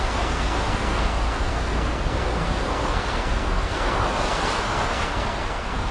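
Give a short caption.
Toyota Land Cruiser FZJ80 driving off-road: its 4.5-litre inline-six engine running low under a loud, steady rush of noise.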